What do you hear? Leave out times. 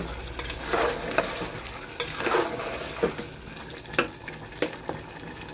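Slotted metal spoon stirring and scraping mutton around an aluminium pressure cooker, with the oil and masala sizzling as the meat is fried down dry (bhuna). The strokes are irregular, with sharp clicks of the spoon against the pot.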